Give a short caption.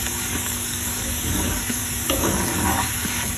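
Poha (flattened rice) deep-frying in hot oil: a steady sizzle.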